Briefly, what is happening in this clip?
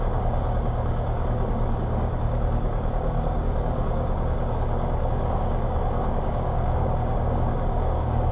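Diamond DA40 light aircraft's engine and propeller running steadily at low power while taxiing, heard inside the cabin.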